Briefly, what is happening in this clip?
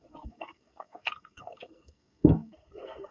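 A man chewing a mouthful of rice and chicken curry eaten by hand, close to the microphone: a run of short wet mouth clicks and chewing noises.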